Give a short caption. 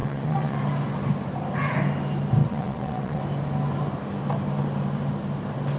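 A steady low hum, with a few short, faint noises above it.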